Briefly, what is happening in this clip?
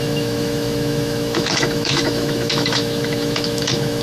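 Computer keyboard keys tapped in a few short, scattered clusters, over a steady low hum.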